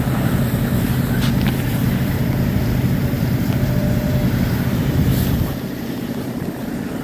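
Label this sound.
diesel engine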